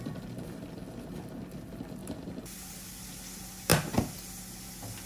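Pot of hot water on an induction hob, with dried noodles dropped in and a steady low hum under it. A little past three and a half seconds in come two sharp knocks close together, the loudest sounds, over a faint hiss from the frying pan and pot.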